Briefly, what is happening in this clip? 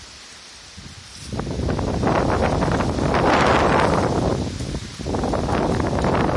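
Wind buffeting the microphone, a loud low rumble that swells and dies away in gusts.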